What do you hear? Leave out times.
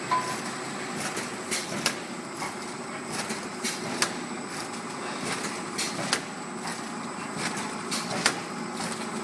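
JY CBP260 automatic Alu-PVC blister packing machine running: a steady mechanical hum and a faint high whine.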